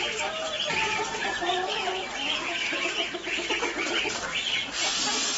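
A flock of chickens clucking, many short calls overlapping. A brief hiss comes in near the end.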